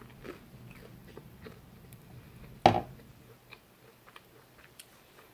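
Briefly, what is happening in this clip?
A person eating toast and runny fried egg: quiet chewing, broken by a handful of sharp, short crunching and biting sounds spread through the stretch.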